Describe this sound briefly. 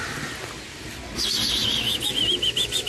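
Small birds singing: two quick, fast-repeating chirping trills.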